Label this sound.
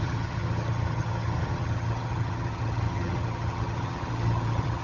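bulldozer engine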